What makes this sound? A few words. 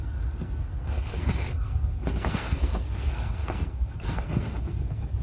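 fabric rustling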